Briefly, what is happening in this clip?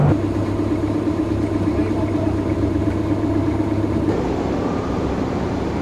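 Street traffic noise with a vehicle engine idling steadily.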